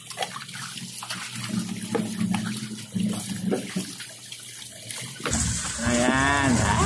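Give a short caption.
Water poured from a plastic pitcher over a man and a puppy, splashing and streaming down into a tub, with scattered small splashes.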